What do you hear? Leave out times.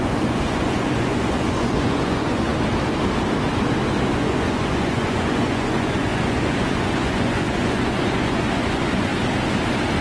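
The Great Falls of Tinkers Creek waterfall, a steady, unchanging rush of falling water.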